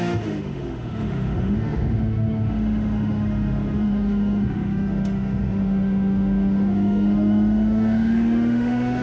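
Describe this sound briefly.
Nissan Skyline GT-R's turbocharged RB26 straight-six, heard from inside the cabin, accelerating through two gears.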